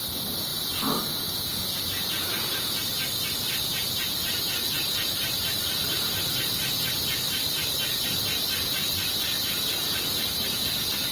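Rainforest insects calling in a steady high-pitched drone, with a pulsing chirp at about four beats a second through most of it.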